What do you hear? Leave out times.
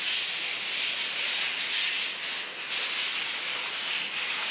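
A steady hiss that starts suddenly and carries on with small swells in loudness.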